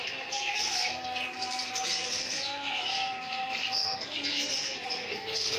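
A colony of budgerigars chattering and chirping, many birds at once in a continuous busy twitter.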